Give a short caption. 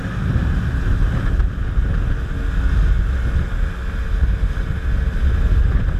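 Jet ski engine running at speed while towing an inner tube, with rushing water spray and wind buffeting the microphone.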